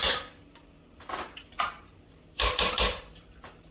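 Hand food-prep on a raw carrot: short clusters of sharp scraping and knocking strokes. There are a few strokes at the start, two single ones in the middle, and a louder cluster with a couple of dull knocks after halfway.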